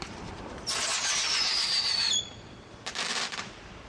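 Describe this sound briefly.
Roman candle shot whistling as it climbs.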